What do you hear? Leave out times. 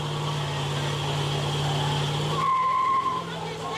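An old pickup truck doing a burnout.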